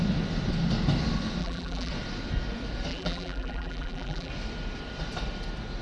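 JR 209 series commuter train running out of the platform. The rumble of its wheels on the rails fades as it draws away, with a few clicks of wheels over rail joints.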